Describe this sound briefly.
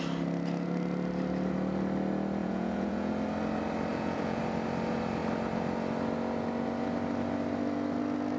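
Motorcycle engine heard from the rider's onboard camera, its pitch dropping and climbing several times as the throttle and gears change, under a steady rush of wind noise.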